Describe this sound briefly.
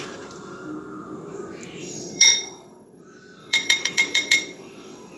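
A spoon clinking against glass dishes while baked beans are spooned from a glass measuring cup into a glass bowl.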